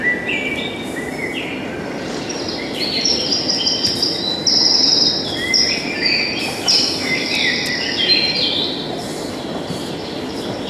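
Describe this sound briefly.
Recorded birdsong played over a loudspeaker as the dance's soundtrack: several birds chirping and trilling in flurries over a steady low rumble of ambient noise. The flurries come in two busy spells, one early and one late.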